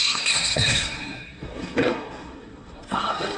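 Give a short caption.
Full-size alloy spare wheel and tyre being hauled out of a BMW X5's cargo well and set down on the floor: a series of thunks, knocks and scraping.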